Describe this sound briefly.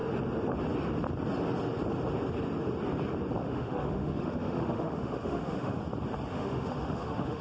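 New York City Subway F train pulling into the station, its cars rolling past with a steady rumble of wheels on the rails.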